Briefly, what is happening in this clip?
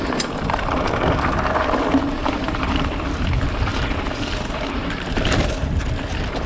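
Mountain bike descending a dirt singletrack at speed: wind rushing over the camera microphone with the rumble and rattle of the bike over the trail, broken by occasional sharp knocks.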